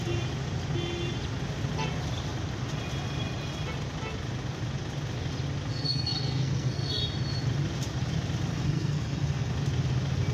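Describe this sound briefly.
A steady outdoor background of engine hum and voices.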